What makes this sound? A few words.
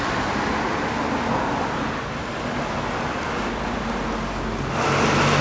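vehicle engine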